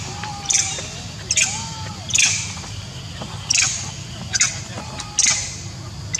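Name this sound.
animal calls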